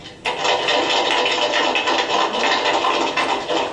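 An audience applauding. The clapping starts about half a second in and holds at a steady level.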